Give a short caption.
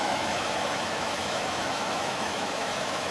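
Kubota ARN460 combine harvester running steadily while cutting rice, its engine and machinery a continuous drone.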